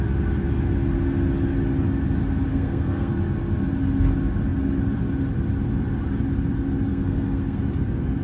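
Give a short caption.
Steady drone of a Boeing 757-200 airliner's engines and airflow, heard inside the passenger cabin, with a few constant hum tones over a deep rumble.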